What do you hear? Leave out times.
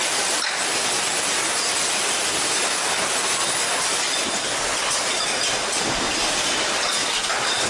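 Automated carton-packing line running: a steady mechanical clatter of conveyors and pneumatic machinery, with many small clicks and clinks.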